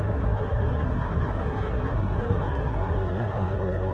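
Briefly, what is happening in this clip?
Motorcycle engine running at a steady speed while riding, over a constant low rush.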